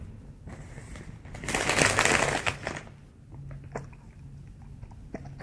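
A puppy crunching a treat: a burst of crunching about two seconds in that lasts about a second, followed by a few faint chewing clicks.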